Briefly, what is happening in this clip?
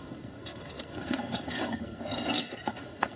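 Scattered light clinks and knocks.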